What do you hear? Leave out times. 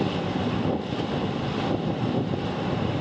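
A motorboat's engine running steadily, mixed with the constant rush of fast river rapids and waterfalls.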